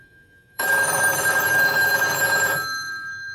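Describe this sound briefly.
Electromechanical twin metal bells of a rotary-dial wall telephone ringing for an incoming call.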